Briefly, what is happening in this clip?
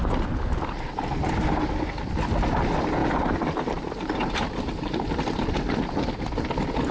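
An electric enduro mountain bike riding fast down a dirt and gravel trail: wind noise on the microphone, tyres on loose ground, and the bike rattling, with many sharp clicks and knocks.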